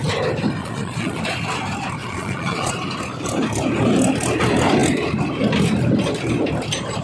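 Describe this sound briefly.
Diesel engines of a JCB 3DX backhoe loader and farm tractors with trailers running as they move about, with continual rattling of loose metal.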